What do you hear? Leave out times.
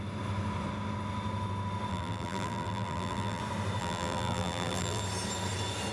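Diesel locomotive engine sound of approaching Soo Line SD40 units: a steady low drone.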